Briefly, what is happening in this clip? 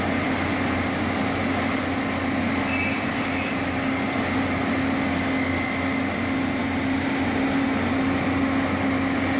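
SUZ 500 track-renewal train's machinery running steadily as it creeps along the track.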